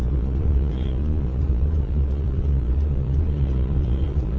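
Car driving on a snow-covered road, heard inside the cabin: a steady low rumble of engine and tyres.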